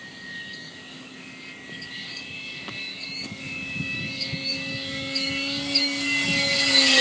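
Electric motor and propeller whine of a Parkzone P-47 RC model plane in flight, growing louder as it comes in, then dropping in pitch as it passes overhead near the end.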